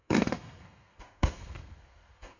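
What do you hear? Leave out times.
Aerial firework shells bursting: a string of sharp booms, each trailing off in a rolling echo.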